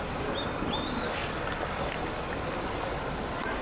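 Open-air background noise with a few short, high bird chirps in the first second and a half, and a single sharp click a little after three and a half seconds.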